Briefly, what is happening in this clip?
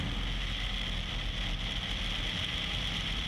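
Cruiser motorcycle riding at speed, heard from the rider's seat.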